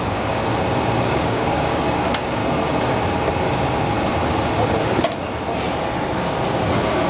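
Generation 5 Royal Master CNC centerless grinder running with its wire feeder: a steady mechanical hum, with a sharp click about two seconds in and another about five seconds in.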